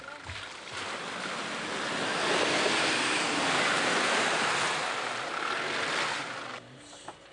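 A Nissan Patrol SUV driving through waterlogged, muddy ruts, its tyres throwing mud and water in a loud rushing, splashing noise. The noise swells to a peak and cuts off sharply near the end.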